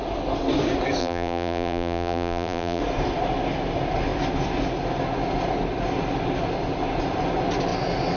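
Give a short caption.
ER2 electric multiple unit heard from its driver's cab while running: a steady hum under a scatter of wheel knocks over rail joints and points.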